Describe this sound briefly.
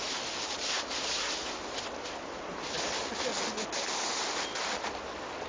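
Snow being crunched and scuffed in several noisy bursts.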